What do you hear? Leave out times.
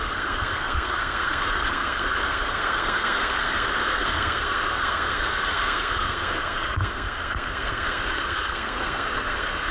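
Whitewater of a fast Alpine river rushing past a kayak, heard close from a bow-mounted action camera: a steady hiss of rapids with several short low thumps as waves splash over the bow and camera.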